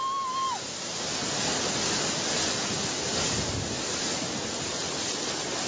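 A woman's long, held scream that breaks off about half a second in, then the steady rush and churn of the muddy tidal bore wave surging over the riverbank and around the phone's microphone.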